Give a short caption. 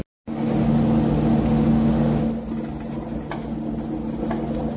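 Thick jarred pasta sauce sliding and plopping out of the jar onto meatballs in a frying pan, over a steady low hum.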